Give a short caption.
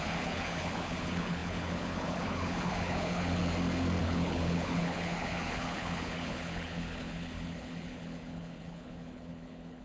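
First Great Western Networker Turbo diesel multiple unit running under power past the platform.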